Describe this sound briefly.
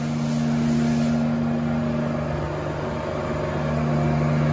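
Running industrial machinery: a steady loud hiss over a low electric-motor or pump hum on two steady pitches that trade strength back and forth.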